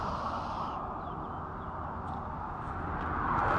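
Expressway traffic: the tyre and wind rush of passing vehicles, one fading away at the start and another swelling up to pass close near the end.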